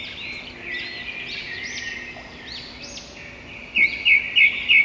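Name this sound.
bird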